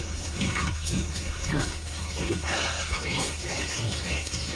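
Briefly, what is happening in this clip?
Pigs calling.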